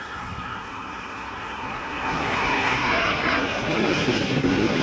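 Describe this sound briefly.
Intercity-type passenger train passing close by at speed.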